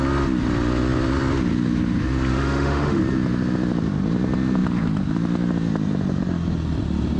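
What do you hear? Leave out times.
Yamaha YZ250F dirt bike's single-cylinder four-stroke engine, close to the rider, under way with the throttle opening and closing so the engine note climbs and falls over and over.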